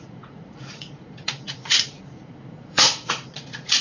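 Nerf Elite 2.0 Slyshot, a small single-shot spring-powered dart blaster, being primed and fired. A string of plastic clicks and sharp snaps, with the loudest snaps about two seconds in, at three seconds and near the end.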